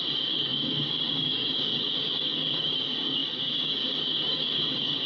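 Empty coal cars of a freight train rolling past at a steady pace: a continuous low rumble of wheels on rail, under a steady high hiss.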